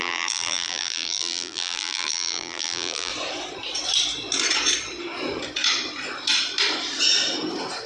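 Irregular small metallic clicks and clinks from a steel stirring shaft and paddle being turned by hand and seated in the chuck of an electric putty mixer. The motor is not running.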